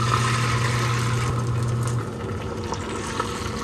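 Beaten egg sizzling as it hits a hot, oiled tamagoyaki pan (rectangular nonstick omelette pan). The sizzle starts at once and eases after about two seconds. A low steady hum stops about halfway through.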